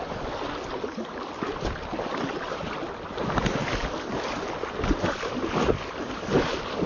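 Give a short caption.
River water rushing steadily.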